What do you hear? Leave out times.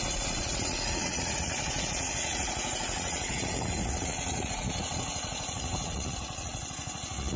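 The 5 HP engine of a walk-behind mini power tiller running steadily as the machine is driven through the soil between crop rows.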